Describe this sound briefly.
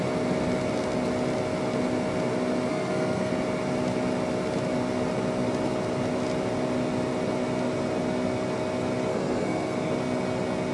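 Boeing 757 cabin noise during takeoff and initial climb.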